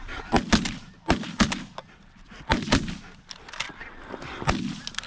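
Two hunters' shotguns firing a volley at flying snow geese: about seven sharp blasts, several in quick pairs a fraction of a second apart, each trailing off in a short echo.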